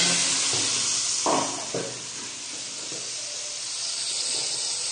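Cumin, ginger and mustard paste sizzling in hot oil in a steel kadai, a steady frying hiss. It opens with a sharp knock of the steel spatula, and the sizzle dies down over the first two seconds.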